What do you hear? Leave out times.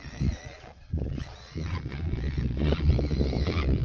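Radio-controlled off-road buggy's motor whining, its pitch wavering up and down as the throttle changes, with a few short knocks.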